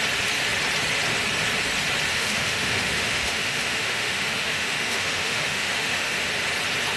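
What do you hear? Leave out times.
Heavy rain falling steadily, a dense, even hiss without breaks or thunder.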